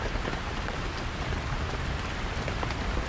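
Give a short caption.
Heavy rain falling steadily on a canvas tent, a dense hiss with separate drop taps, over a low, steady rumble of distant thunder.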